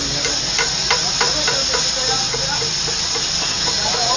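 A run of light, sharp taps, about three a second, from hand-tool work on a bolo's handle clamped in a vise, over a steady high hiss.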